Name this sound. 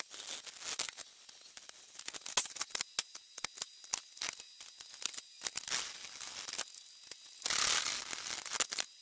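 metal file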